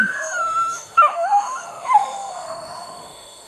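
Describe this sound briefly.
Leashed boar-hunting dogs whining and yelping in high cries that slide up and down in pitch.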